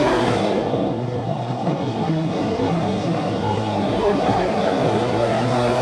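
Monster truck engine running loud, its revs climbing and shifting in the middle, echoing around the indoor arena.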